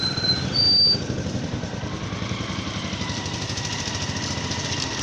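Small engine of a two-wheeler running steadily under way, heard from the pillion seat, with a short high-pitched beep about a second in.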